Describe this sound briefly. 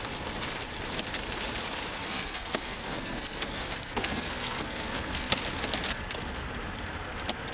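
Heavy rain drumming on a car's windshield and roof, heard from inside the cabin, with many sharp knocks of drops striking the glass.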